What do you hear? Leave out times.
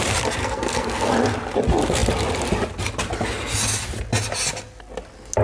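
Plastic bag crinkling and foam packing pieces rubbing as a monitor wrapped in a plastic bag is handled.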